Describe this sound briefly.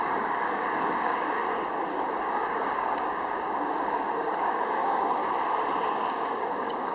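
Steady city traffic noise: a continuous wash of passing cars with no single vehicle standing out.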